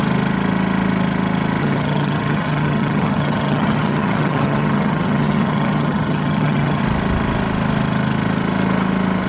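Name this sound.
generator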